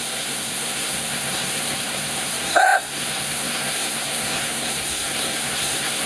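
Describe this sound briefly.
Waterfall pouring down a rock face into a shallow pool: a steady rush of falling water.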